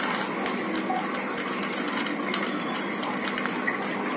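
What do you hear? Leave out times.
Plastic 3x3 Rubik's cube being turned quickly in the hands, its layers clicking and clattering in a fast, irregular run over a steady background hiss.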